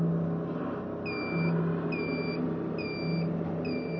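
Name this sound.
reversing beeper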